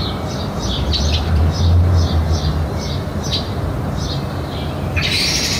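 Small songbirds calling: a short high note repeated two or three times a second, then a louder burst of dense high twittering in the last second. A faint low rumble sits underneath.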